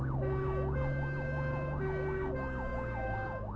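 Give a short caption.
Fire engine's siren sweeping rapidly up and down in a yelp over the truck's steady engine drone.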